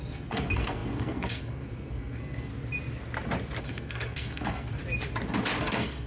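Point-of-sale counter sounds as a cashier rings up a sale: scattered sharp clicks and knocks, a few short faint beeps and a steady low hum.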